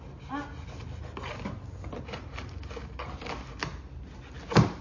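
Cardboard shipping box and its packaging handled: irregular rustling, scraping and small knocks as hands rummage through the contents, with one sharper knock a little before the end.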